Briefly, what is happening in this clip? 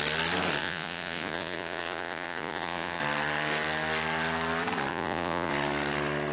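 Drag-racing sport quad ATV engine at full throttle, launching off the line and running down the strip, its note breaking and dropping at each of several quick gear changes.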